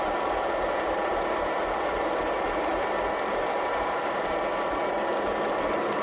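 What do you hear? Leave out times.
Robot vacuum cleaner running.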